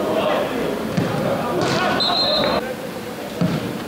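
A football being kicked on grass, with sharp thuds about a second in and again near the end, and players' shouts carrying across an empty stadium. A brief high-pitched steady tone sounds just after two seconds.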